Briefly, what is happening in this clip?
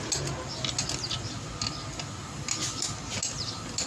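Hand tools clicking and clinking on the metal of a power steering gearbox as pliers and a screwdriver work at it: many short, irregular metallic clicks.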